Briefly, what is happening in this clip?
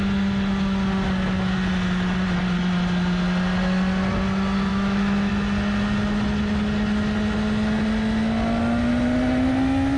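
BMW S1000RR's inline-four engine, fitted with an Akrapovic slip-on exhaust, running at steady cruising revs under wind noise.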